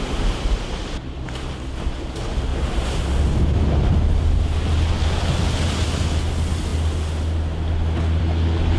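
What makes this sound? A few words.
ocean waves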